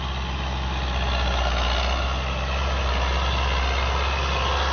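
An old Fiat tractor's diesel engine running steadily and hard as it pulls a rotary tiller through a flooded paddy, a loud even low drone.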